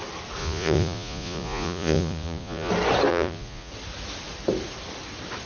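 Body filler being spread over a fiberglass hood with a filler spreader: faint scraping swipes and a few light taps, the longest swipe about two and a half seconds in.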